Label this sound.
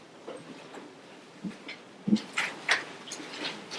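paper pages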